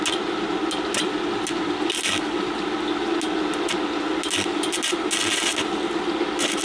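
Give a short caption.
Arc welding a steel frame with a small inverter stick welder.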